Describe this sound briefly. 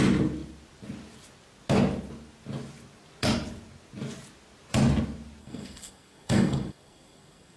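Soft yeast dough being kneaded by hand on a floured wooden board.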